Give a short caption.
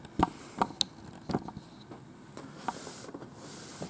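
Handling noise from the camera being set in place.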